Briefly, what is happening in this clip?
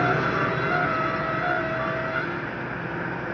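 Trucks passing on a road with their diesel engines running.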